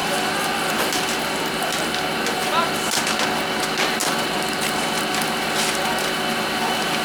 Soundscapes > Urban
Chair lift at base of Mount Sima
The lift station at the base of the Mount Sima Ski hill in Whitehorse, Yukon. Contains voices, swishing of skis on snow, the high-speed quad at variable speeds. Recorded on a Zoom H2n in 150-degree stereo mode.
field-recording, high-speed-quad, motor, whitehorse, yukon